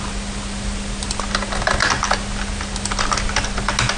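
Typing on a computer keyboard: irregular keystroke clicks that start about a second in.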